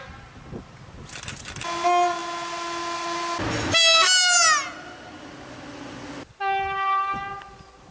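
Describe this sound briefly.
A run of train horns from several different trains, one after another: short toots and longer blasts, mostly sounding two or more notes together.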